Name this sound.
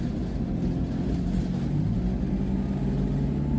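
bus engine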